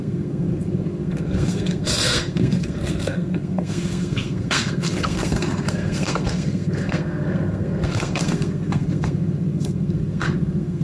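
Paper banknotes rustling as they are handled and slid into the plastic pocket of a cash-envelope binder, with light handling clicks; the loudest rustle comes about two seconds in. A faint steady hum runs underneath.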